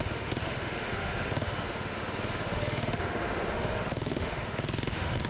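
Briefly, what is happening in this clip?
Performance mini bike's small engine running steadily as the bike rides along.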